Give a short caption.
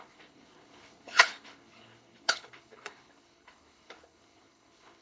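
Wooden boards set down and shifted on a workbench.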